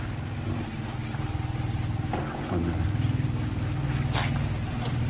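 A low, steady engine rumble that grows a little louder about two and a half seconds in, with a few faint clicks.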